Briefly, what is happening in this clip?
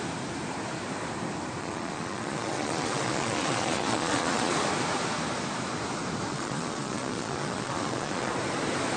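Ocean surf breaking on a sandy beach.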